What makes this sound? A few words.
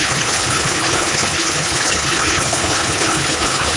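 stream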